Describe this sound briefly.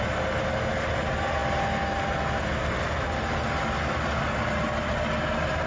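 Maxxi Bimo 102L rice combine harvester running as it cuts and threshes standing rice.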